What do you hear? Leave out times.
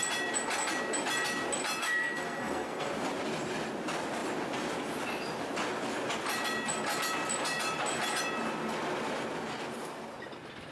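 Rail car rolling along track, with wheels clacking over the rail joints.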